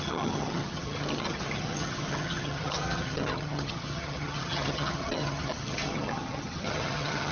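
Steady low hum of a busy street-food stall, broken by several sharp clinks and knocks of skewers and utensils against stainless-steel fish cake broth trays. The loudest knocks come a little past three seconds in and again a little past five seconds in.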